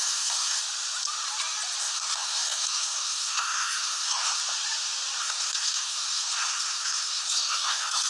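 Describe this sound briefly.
A hawfinch cracking sunflower seeds on a feeder tray: irregular sharp clicks and cracks from its bill, several in quick succession at times.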